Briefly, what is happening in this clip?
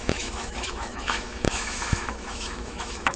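Egg-and-milk omelette mixture frying in a pan with a faint sizzle, while a wooden spatula stirs it, tapping and scraping against the pan many times.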